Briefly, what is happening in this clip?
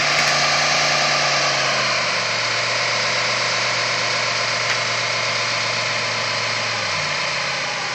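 Diesel pickup truck engine held at high revs in a stationary burnout, its rear tires spinning and squealing.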